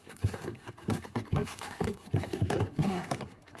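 Groceries being set into a refrigerator: a run of about a dozen irregular short knocks and thuds as items go onto the shelves and against the fridge.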